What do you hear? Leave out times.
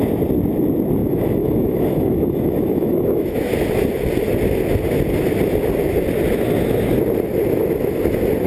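Loud, steady rumble of wind rushing over an action camera's microphone as the skier runs downhill at speed.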